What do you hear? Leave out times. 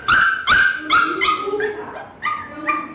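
Pinscher puppy crying loudly.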